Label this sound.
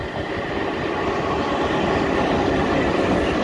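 passenger train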